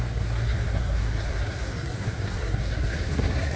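Steady rushing of river water with the low rumble of an off-road vehicle approaching on the road, slowly growing louder near the end.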